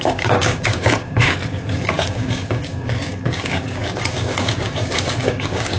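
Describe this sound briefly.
A metal spoon stirring and scraping a wet herbal paste in a plastic tub.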